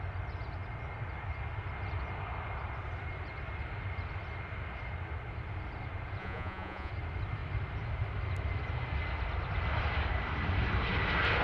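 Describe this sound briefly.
Jet airliner engines passing close.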